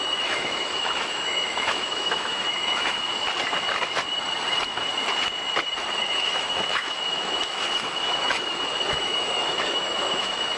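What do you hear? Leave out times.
Steady, high-pitched drone of cicadas in rainforest, one unbroken tone, with scattered footsteps crunching on dry leaf litter.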